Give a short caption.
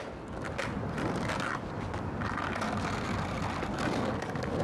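Skateboard rolling over coarse chip-seal asphalt, its wheels grinding steadily. Several sharp clacks of the board sound as the skater pops and lands backside shove-its.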